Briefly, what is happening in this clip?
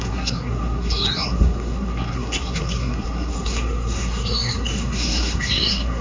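Young canaries chirping and calling: short, mostly rising chirps scattered throughout, over a steady background hum.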